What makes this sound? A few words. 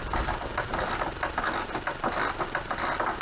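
ratchet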